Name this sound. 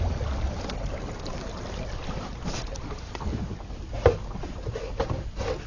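wind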